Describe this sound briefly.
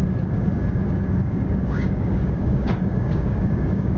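Cabin noise inside an N700-series Shinkansen running at speed: a steady low rumble, with a faint high steady tone above it and a few light ticks.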